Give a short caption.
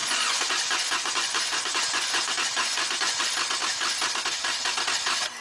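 Starter cranking the 2012 Dodge Durango's 3.6-litre V6 over without firing, as for a compression test.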